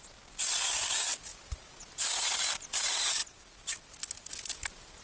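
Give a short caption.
Hand pruning saw cutting through hazel stems at the base of a coppice stool, in a few short bursts of rasping strokes, two of them back to back. A few sharp clicks and snaps of wood come in between.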